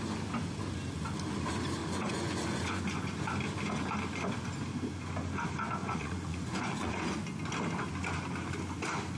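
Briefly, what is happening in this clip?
Tracked hydraulic excavator's diesel engine running steadily under digging load, with irregular scraping and knocking from the steel bucket cutting into and dumping soil.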